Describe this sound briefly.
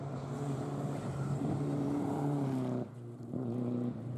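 Rally car engine at full throttle on a gravel stage, growing steadily louder as it approaches, its note stepping in pitch at each gear change, with a hiss of tyres and gravel as it comes close.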